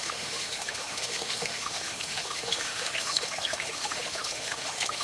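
Running water trickling steadily, with many small splashes.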